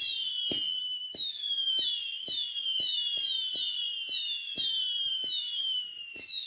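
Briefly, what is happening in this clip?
Screamin Demon whistling firework firing a rapid stream of overlapping screaming whistles, each falling in pitch, with steady popping.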